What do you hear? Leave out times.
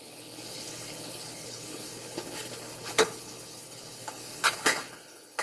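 Shrimp, onions and bell peppers sizzling in a nonstick skillet, a steady frying hiss.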